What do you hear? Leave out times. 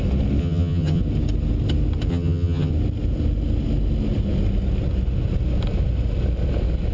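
Twin engines and propellers of a Piper PA-34 Seneca II running at low power, heard in the cockpit as the aircraft rolls out after landing: a steady low drone.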